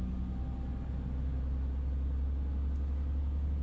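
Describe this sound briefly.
Heavy truck's diesel engine running under way, heard inside the cab as a steady low drone.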